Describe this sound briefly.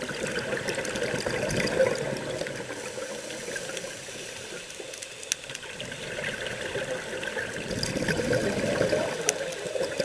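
Scuba diver breathing through a regulator underwater.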